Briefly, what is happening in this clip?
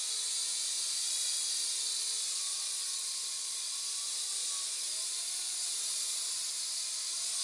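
Small AVATAR YD-711 (AT-99) toy quadcopter's four electric motors and propellers whining steadily, the pitch wavering up and down as the throttle changes. The quadcopter stays on the floor without lifting off.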